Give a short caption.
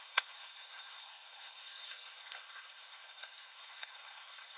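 Light clicks and clinks of aluminium plates and plastic parts being handled and set down on a table, over a faint hiss.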